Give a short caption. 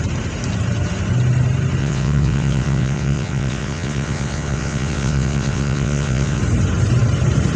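Steady low rumble of a road vehicle on the move, engine and tyre noise, swelling a little now and then.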